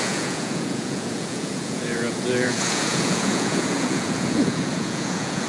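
Ocean surf breaking and washing up over a sandy beach: a steady rush of water.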